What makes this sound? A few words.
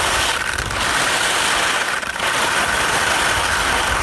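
skis on snow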